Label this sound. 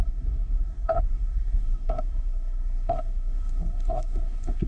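tracking receiver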